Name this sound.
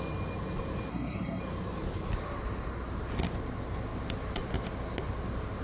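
bus engine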